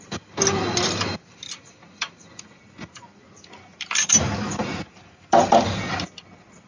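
Three short bursts of metallic clatter and jingling, the last two opening with a sharp clink, from metal parts being handled.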